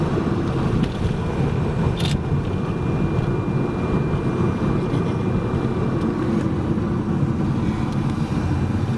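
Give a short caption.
Steady engine and road rumble heard inside a car's cabin while driving, with two faint clicks.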